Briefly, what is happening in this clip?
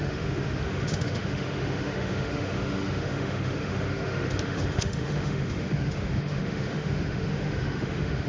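1997 Peterbilt 379's diesel engine idling steadily.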